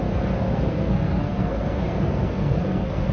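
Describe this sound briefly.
American Signal T-121 outdoor warning siren winding down.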